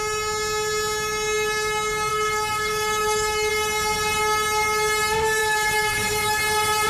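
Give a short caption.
Diesel locomotive's horn sounding one steady note in two long blasts.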